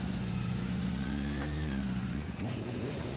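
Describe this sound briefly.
Two motorcycles, a 2016 Kawasaki Z250 and a 2013 Honda CBR1000RR, idling steadily.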